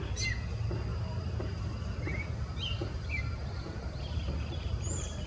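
Creamy-bellied thrush singing: a handful of short, sharply sweeping whistled notes at irregular gaps, over a steady low rumble.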